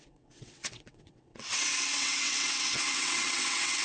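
A cordless drill starts about one and a half seconds in and runs steadily as its bit bores a small hole through the side of a thin plastic drink bottle. A few light taps come before it starts.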